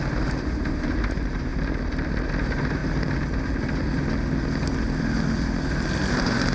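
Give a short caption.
Super Stock race car's engine running steadily at racing speed, heard from a camera on the car's hood, with the low engine note holding fairly even and shifting only slightly.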